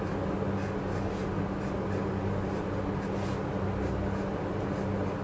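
Wooden pencil scratching on drawing paper in short, separate strokes, over a steady low hum.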